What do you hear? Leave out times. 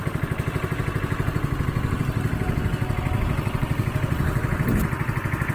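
Honda GX200 single-cylinder four-stroke petrol engine driving a longtail outboard shaft, running steadily with a fast, even pulse as it pushes the boat along.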